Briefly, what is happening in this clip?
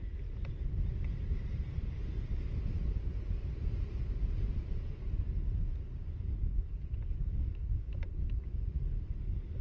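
Airflow of a paraglider in flight buffeting the camera's microphone: a steady low wind rumble.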